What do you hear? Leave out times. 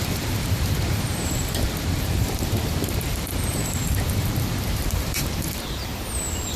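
Charcoal grill fire crackling, with a few sharp pops over a low steady rumble.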